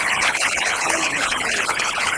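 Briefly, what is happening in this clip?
Theatre audience applauding: a steady, dense clapping from a large crowd, a standing ovation.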